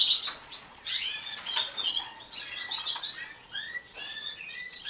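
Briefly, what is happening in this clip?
Domestic canaries singing and chirping.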